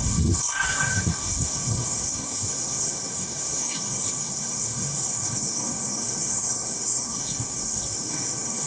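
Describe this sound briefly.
Steady high chirring of insects in a garden.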